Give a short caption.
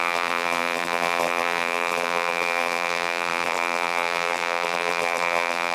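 Model HST train running along the layout's track: a steady high whine over a continuous rolling rattle of wheels on rail.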